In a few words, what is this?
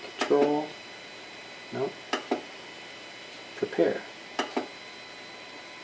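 3D printer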